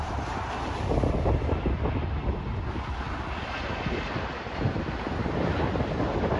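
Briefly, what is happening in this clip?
Wind buffeting the microphone in uneven gusts, with a steady rumbling background.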